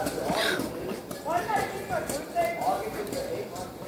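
Soft, mumbled speech over a scatter of light clicks and taps from a hair flat iron, its plates clamping on and sliding along a lock of hair.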